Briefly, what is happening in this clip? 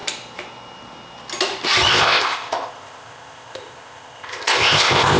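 Small single-cylinder engine of a homemade mini bike running.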